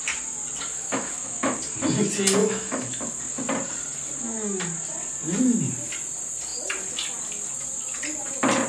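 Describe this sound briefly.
Crickets chirring steadily and high-pitched, with close-up eating sounds over them.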